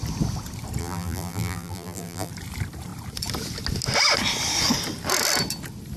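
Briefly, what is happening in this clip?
Wind rumbling on the microphone over open water, with scattered clicks and knocks from the kayak and fishing tackle while a hooked fish is fought under heavy rod pressure.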